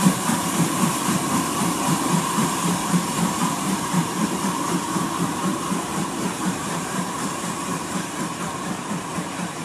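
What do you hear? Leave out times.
Steam tank locomotive, a USA-class 0-6-0T working as NCB No 35, hauling a short train of wagons: quick exhaust beats and steam hiss, with the wagons rumbling along the rails.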